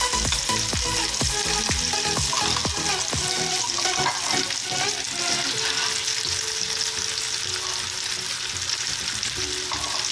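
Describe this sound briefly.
Butter and olive oil sizzling steadily in a hot enameled cast-iron skillet as sesame-crusted ahi tuna steaks are laid in to sear.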